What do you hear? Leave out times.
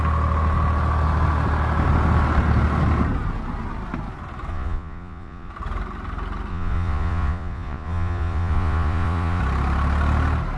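Swaraj 744 FE tractor's three-cylinder diesel engine running under load as the tractor struggles bogged down in mud, its note changing in level and pitch several times.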